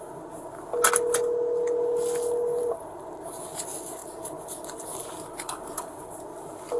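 Telephone ringback tone from a smartphone on speaker as an outgoing call rings out: a steady two-second tone about a second in, and the next ring starting near the end. A few faint clicks are heard between the rings.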